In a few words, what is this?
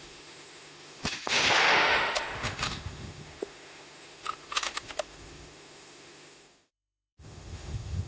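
rifle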